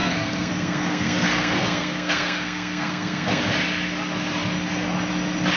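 Ice hockey play: skate blades scraping the ice in short strokes, and players and sticks hitting the boards, over a steady low hum in the rink.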